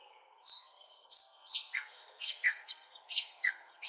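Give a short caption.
Small birds chirping and trilling in quick, overlapping calls.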